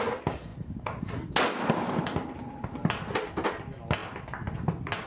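Rifle shots echoing across an outdoor range: a loud shot at the start and another about a second in, among several fainter sharp cracks.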